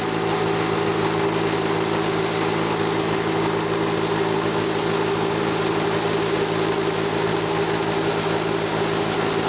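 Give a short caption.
Tractor engine and the Westa self-loading snow wagon's snow blower running steadily, throwing snow up the chute into the wagon's box: a steady machine drone under a hiss of spraying snow.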